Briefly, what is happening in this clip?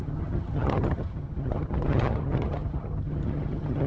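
Steady wind rush buffeting a helmet-mounted GoPro's microphone as a mountain bike rolls fast down a dirt trail, mixed with the rumble of the tyres on dirt.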